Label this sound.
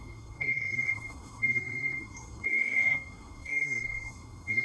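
lift alarm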